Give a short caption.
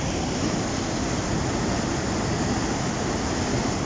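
White water of a fast river rushing over rocks: a steady, even noise with no breaks.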